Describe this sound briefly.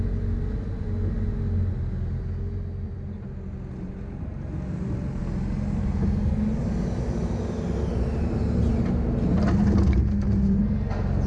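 Valmet 840 forwarder's diesel engine running under crane work, its hum swelling and easing as the hydraulics take load. A few short knocks come as logs are handled in the grapple.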